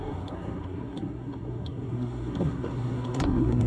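Steady engine and road noise inside a moving car's cabin, a low hum, with a few faint clicks.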